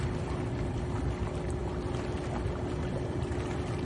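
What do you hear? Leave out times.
Hot tub jets running: water churning and bubbling steadily over the even hum of the pump.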